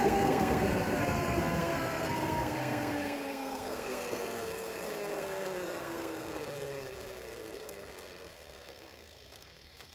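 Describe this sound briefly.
1800 W brushless electric mini bike motor whining under way, with wind and tyre noise.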